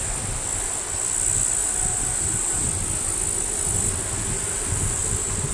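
Insects chirring in a continuous high-pitched drone, with an uneven low rumble underneath.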